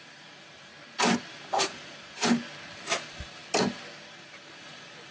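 Five sharp clacks of hard 3D-printed plastic being handled and knocked down, evenly spaced a little over half a second apart.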